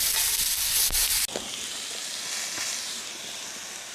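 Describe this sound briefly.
Food sizzling steadily as it cooks.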